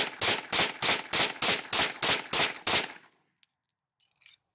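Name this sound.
pistol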